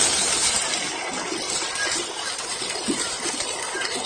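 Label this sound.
fountain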